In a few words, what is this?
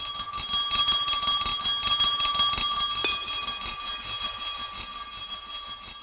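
bell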